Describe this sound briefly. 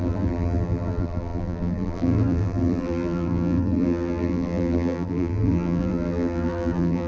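Single-cylinder four-stroke dirt bike engine running as it is ridden, its note rising and falling with the throttle.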